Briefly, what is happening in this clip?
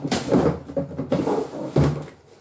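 Rummaging through a plastic storage box of craft supplies: irregular clattering and rustling.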